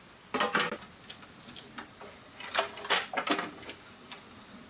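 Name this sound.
sheet metal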